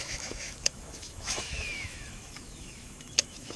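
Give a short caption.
A baitcasting rod and reel handled in a plastic fishing kayak.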